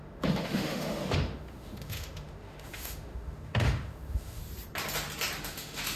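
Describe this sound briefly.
Small salon items being handled and put away: scattered clicks, light knocks and plastic rustling, with a few louder knocks.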